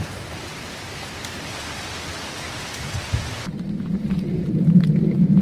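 Heavy rain falling, a steady hiss. About four seconds in it gives way to a louder, deep rumble.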